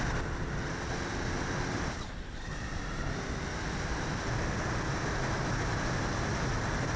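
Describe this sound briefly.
Derbi Senda two-stroke motorcycle with an 80cc kit riding along. Its engine hum is heard through heavy wind noise on the microphone, coming and going, with a few brief drops in level.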